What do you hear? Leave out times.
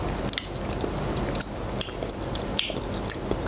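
People eating spicy chicken feet with their hands, chewing and biting the meat off the bones, with many short sharp clicks throughout.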